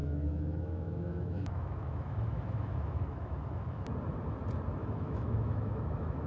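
Steady road and tyre rumble inside a car driving along a highway. It follows a rising pitched tone that cuts off abruptly about one and a half seconds in.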